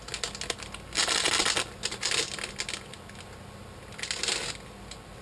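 Plastic snack wrapper being torn open and crinkled by hand, loudest about a second in, with another burst of crinkling past four seconds.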